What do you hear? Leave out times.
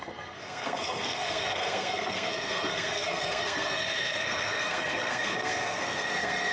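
Narrow-gauge railway carriages being shunted slowly through station sidings: wheels clicking over rail joints and points.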